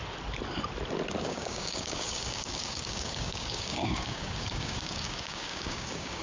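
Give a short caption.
Diced onions sizzling in oil in a skillet over a campfire, with fine crackling ticks.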